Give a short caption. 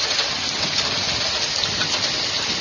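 Heavy rain pouring down steadily on the ground and foliage, a dense hiss of a downpour, with a low rumble rising and falling beneath it.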